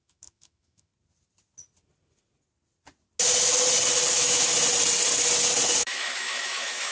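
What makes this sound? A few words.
spindle sander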